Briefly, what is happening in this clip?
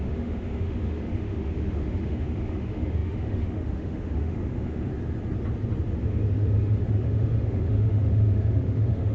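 Case IH 7240 combine running steadily while harvesting corn, heard from inside the cab.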